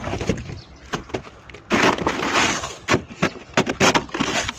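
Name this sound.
hailstones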